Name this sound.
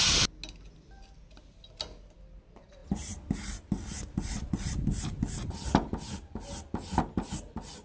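wire brush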